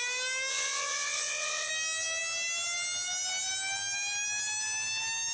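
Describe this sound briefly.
An 8-port, 240-volt electric motor siren (rotor-and-stator fire alarm) run through a variac, spinning up. It gives a very loud wail that climbs steadily in pitch.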